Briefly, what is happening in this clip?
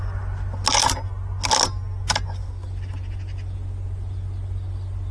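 Air rifle being handled between shots, likely cocked and reloaded.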